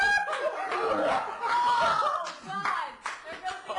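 Several people shouting, cheering and laughing excitedly, with hand claps.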